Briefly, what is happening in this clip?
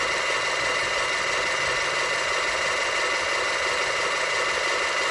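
Electric car jack's motor running steadily with a whine as the jack lowers the car.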